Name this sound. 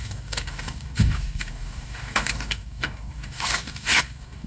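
hand tools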